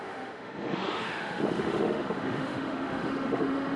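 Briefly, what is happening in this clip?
Highway traffic passing close by: an MSRTC bus drives up and past.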